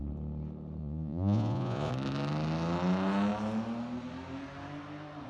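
BMW E36 accelerating hard away: the engine note jumps about a second in, climbs steadily in pitch for several seconds, then drops near the end as it shifts up.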